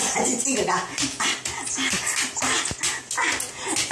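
A baby's excited squeals and babbling mixed with a woman's voice, with sharp slaps of palms on a tiled floor as they crawl quickly.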